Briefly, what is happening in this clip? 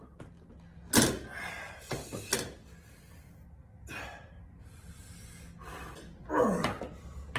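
Several sudden thumps and knocks from 50-pound rubber hex dumbbells and an adjustable weight bench as a lifter rocks the dumbbells off his knees and lies back into position, with short effortful breaths between them.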